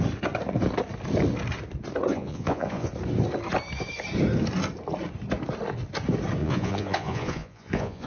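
Holstein steer eating close up from a tray of watermelon and shredded-wheat biscuits: wet crunching and chewing, an irregular run of crunches and clicks.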